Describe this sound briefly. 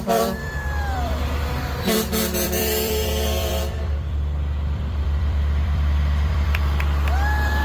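Truck air horns blowing as lit trucks roll past.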